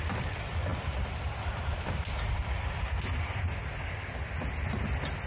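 A few scattered sharp clinks and clicks of hand tools on engine metal over a steady low rumble.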